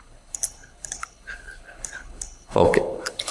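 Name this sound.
computer clicks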